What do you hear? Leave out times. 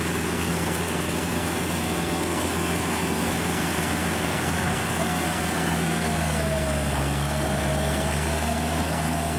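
Kubota farm tractors' diesel engines running steadily while working a flooded rice paddy, the engine pitch stepping up and down a few times as they change speed.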